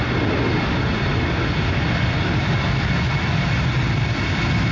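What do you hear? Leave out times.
Boeing 747-400's four turbofan engines spooling up to take-off thrust during a rolling take-off.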